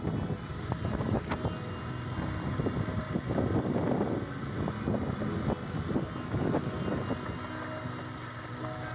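Vehicle engine running while driving over a rough gravel dirt road, with scattered knocks and rattles from the bumpy surface and wind on the microphone.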